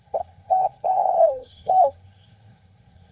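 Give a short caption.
Female spotted dove cooing.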